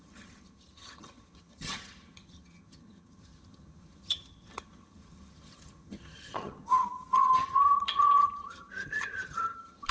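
A man whistling a tune to himself, starting about six and a half seconds in, over scattered light clicks and taps.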